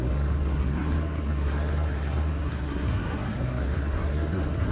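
Longtail boat's inboard engine running steadily under way, with wind and rushing water from the wake.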